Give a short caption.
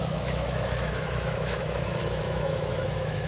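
Steady low motor hum, like an engine running, with a few light clicks and rustles over it.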